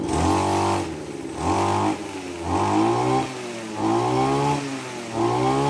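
Kawasaki TJ27 brush cutter's 27cc two-stroke engine being revved in about six quick throttle blips, roughly one a second, the pitch climbing and dropping back toward idle each time.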